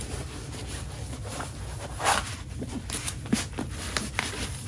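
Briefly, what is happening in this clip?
Crinkling and rustling of a diamond painting canvas, its plastic cover film and paper backing, as it is rolled backwards by hand to straighten it, with scattered soft crackles and taps over a steady low hum.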